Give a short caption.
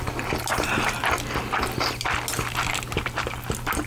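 Close-miked, deliberately loud slurping and chewing of instant ramen noodles by two people, full of wet mouth clicks, with several louder, longer slurps along the way. Chopsticks now and then clink against the ceramic bowls.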